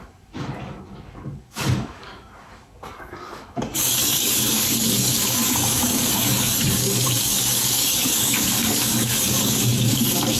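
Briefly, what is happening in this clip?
A few light knocks.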